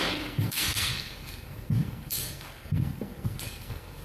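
Several sharp clacks of sparring naginata, mixed with low thuds of bare feet on a hardwood floor; the loudest thud comes about three seconds in.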